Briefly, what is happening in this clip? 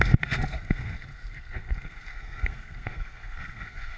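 Skis sliding steadily over groomed snow while the skier is towed uphill by a drag lift, with a low rumble of wind and movement on the camera's microphone.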